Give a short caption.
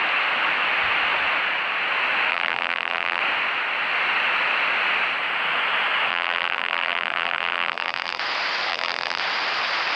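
Trail camera's own recording: a steady hiss of microphone noise and outdoor air with a thin, steady high whine, its level and tone shifting in blocks.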